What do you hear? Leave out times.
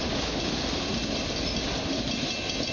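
Freight train cars (covered hoppers, tank cars and stacked container cars) rolling past, a steady rumble and clatter of steel wheels on the rails.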